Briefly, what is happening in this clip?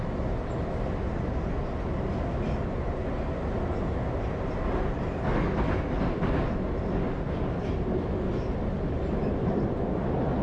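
Moscow Metro train running at speed through the tunnel, heard from inside the car: a steady, loud rumble of wheels and running gear with occasional faint clicks from the rails.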